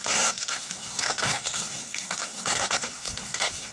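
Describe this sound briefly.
Water jet from a garden hose spattering onto wooden floor slats as they are hosed down.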